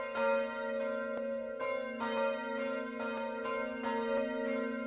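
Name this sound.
church bell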